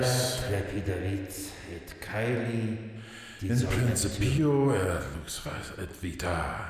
Speech > Solo speech
Creepy Latin Speech 5 (multi-layer)
A couple different voices saying random latin words, praying, summoning, spell, chanting. Ends with "amen". Made for a story.
creepy, drama, eerie, ghost, Gothic, haunted, latin, prayer, praying, preist, scary, sinister, spookie, spooky, summoning, thrill